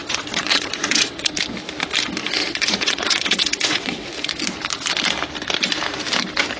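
Irregular crinkling and clicking from hands handling small things close to the microphone, busiest in the middle, over a faint steady low hum.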